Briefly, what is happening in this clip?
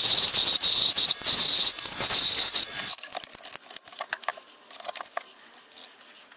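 Wood lathe spinning a wooden handle blank while a hand-held turning chisel cuts into the wood: a steady high whine over rough scraping.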